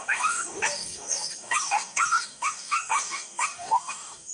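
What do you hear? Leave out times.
Hunting dogs yelping and barking in repeated bursts of quick, sharp calls.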